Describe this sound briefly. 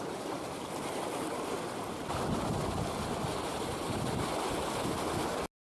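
A distant flock of birds giving many short, repeated calls over otherwise quiet surroundings.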